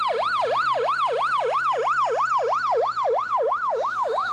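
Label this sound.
ambulance siren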